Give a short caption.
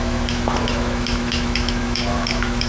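Screwdriver turning small screws into the housing of a hot air rework gun's handle.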